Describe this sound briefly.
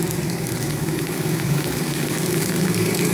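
Stuffed radish paratha frying in ghee on an iron tawa over a gas flame.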